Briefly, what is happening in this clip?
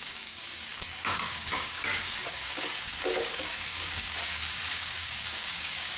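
Sliced onions sizzling in hot oil on a medium-low flame, as they start to fry.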